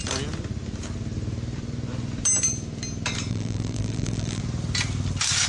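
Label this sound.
cordless drill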